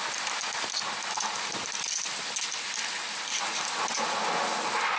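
Light clicks and taps of a small metal bracket handled against a DRO scale's metal read-head block, over a steady background hiss.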